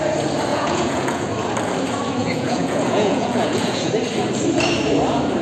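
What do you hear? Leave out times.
Table tennis ball clicking off paddles and the table during a rally, over a steady background of many voices talking.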